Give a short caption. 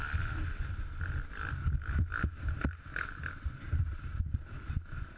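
Enduro dirt bike engine running at low speed, heard from on board.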